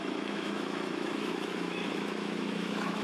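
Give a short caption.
Dry leaf litter crackling and rustling as macaques shift and move over it.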